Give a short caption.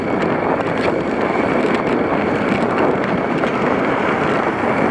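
Steady wind rush over the microphone of a camera mounted on a bicycle moving along a paved road at cycling speed.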